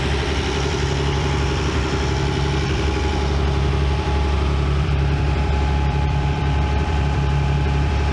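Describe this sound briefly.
Perkins 5.8-litre six-cylinder diesel engine of a Massey-Ferguson 2675 tractor idling steadily.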